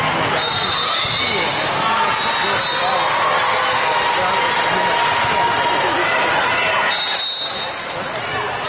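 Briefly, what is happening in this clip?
Din of a crowded volleyball tournament hall: many voices mixed with volleyballs being hit and bouncing on the courts, echoing in the large room. Short high-pitched tones cut through it now and then.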